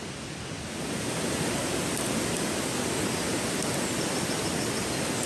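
Shallow river rushing over stones: a steady rush of water that grows louder about half a second in, with a few faint clicks.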